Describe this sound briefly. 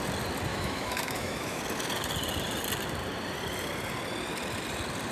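Radio-controlled car's motor whining, rising and falling in pitch again and again as it speeds up and slows down.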